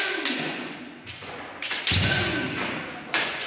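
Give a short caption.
Kendo practice.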